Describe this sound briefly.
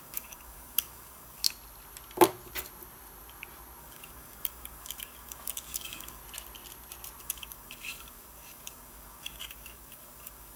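Small hand-work noises of 3D-printed plastic model parts being handled, tapped and clicked together, with light scratching, and a small screwdriver driving a tiny screw into the plastic seat.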